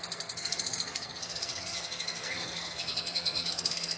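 Lovebirds chattering: a rapid, buzzy run of high chirps, many per second, with a few longer high notes near the end.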